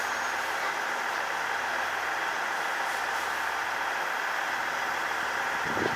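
Steady hum and hiss of the Kirakira Uetsu, a converted 485-series electric train, running slowly some distance off as it pulls out. A few short low thumps come near the end.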